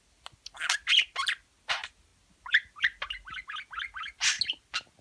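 Male budgerigar chattering without words: a few harsh calls after about a second, then a quick run of short chirps, and a louder squawk near the end.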